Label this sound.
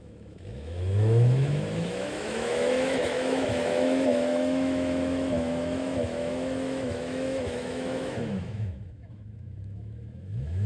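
car engine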